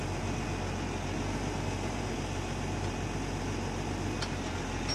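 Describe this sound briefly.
Diesel engine of a log truck running steadily to power its self-loader crane's hydraulics as the grapple swings and lifts logs off the load, with a few faint clicks now and then.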